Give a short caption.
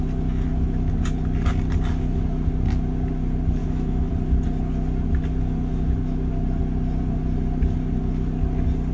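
A steady machine hum with a low rumble, unchanging throughout. Over it, a few faint scuffs and knocks as a rubber ATV tire and inner tube are worked onto a steel rim by hand.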